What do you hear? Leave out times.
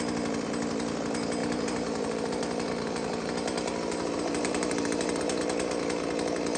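Chainsaw running at a steady pitch as it cuts at the top of a tree trunk.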